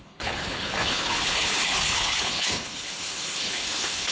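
DeWalt cordless impact driver running bolts into the front of a Polaris RZR, its motor running with a few sharp loud bursts, the loudest near the end.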